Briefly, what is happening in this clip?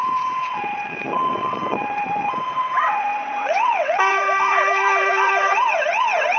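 Fire engines' sirens on an emergency run, cycling through a slow rising-and-falling wail, a fast yelp and a two-note hi-lo tone.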